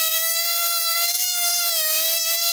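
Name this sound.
orbital sander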